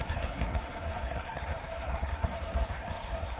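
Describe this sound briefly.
Wood fire crackling and popping in a steel fire pit, with irregular sharp snaps, over a steady two-note whine from the spit rotisserie's electric motor and a low rumble.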